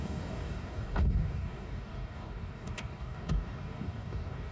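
Steady low rumble of a car idling, heard from inside the cabin while the car waits in a queue. A loud, heavy thump comes about half a second in, and a smaller one a couple of seconds later.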